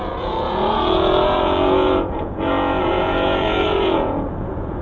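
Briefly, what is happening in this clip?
A Ferrari Enzo's V12 engine running with a steady low drone.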